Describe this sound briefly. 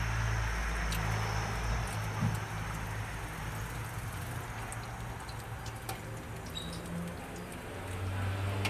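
Skewered meatballs deep-frying in a pot of hot oil, the oil sizzling and bubbling steadily. There are a few light clicks of metal tongs against the pot, and a low engine hum underneath.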